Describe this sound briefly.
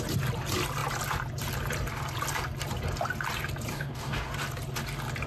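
Spinach leaves being swished and lifted by hand in a stainless steel bowl of water in a sink, with splashing and dripping.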